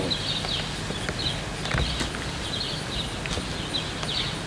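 Outdoor background noise with clusters of high chirps repeating about every half second, and a sharp knock about one and a half seconds in.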